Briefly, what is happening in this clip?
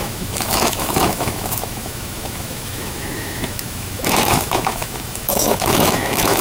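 Clear plastic bag crinkling as it is handled, in short spells.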